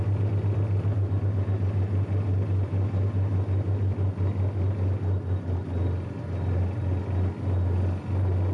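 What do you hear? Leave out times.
Riding lawn tractor's engine running steadily at a low, even hum while driving across grass.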